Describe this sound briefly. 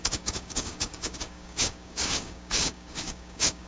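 Fingers and a damp natural sponge rub and dab small newspaper strips down onto a leather-hard clay tray, making short rubbing noises in an irregular run.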